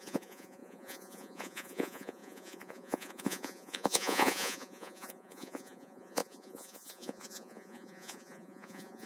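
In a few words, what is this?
leather handling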